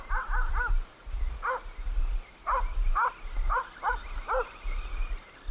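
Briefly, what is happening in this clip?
Dogs barking at a radio-controlled car that they are chasing. The barks come in quick runs of three to five.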